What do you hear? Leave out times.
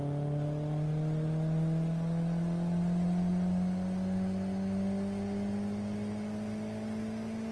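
VW 1.8T 20-valve turbocharged four-cylinder engine heard at its decatted full exhaust, on a rolling-road dyno.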